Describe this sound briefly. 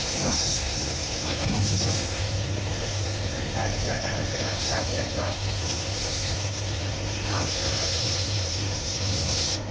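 Compressed-air paint spray gun hissing as it lays the final clear lacquer coat on a car body.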